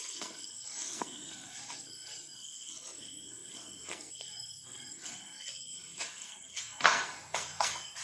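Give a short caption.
Footsteps, scuffs and small knocks of people scrambling over a low concrete wall and stepping onto a concrete floor, with faint low voices.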